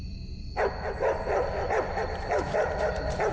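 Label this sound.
dog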